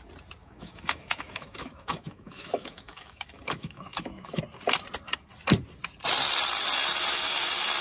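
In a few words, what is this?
power tool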